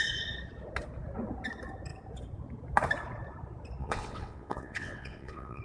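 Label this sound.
badminton rally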